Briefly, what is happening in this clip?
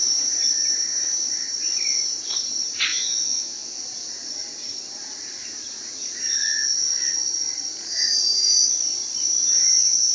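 A steady, high-pitched insect chorus that swells and fades in level, with many short bird chirps and calls scattered over it.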